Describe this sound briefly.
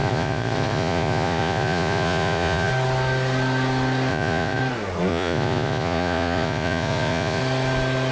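ECHO PB-8010 backpack leaf blower's two-stroke engine running near full throttle with a rush of air.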